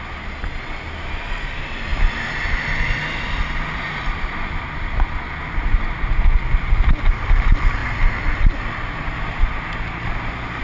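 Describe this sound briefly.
Wind on the microphone and road noise from a bicycle riding along a city street.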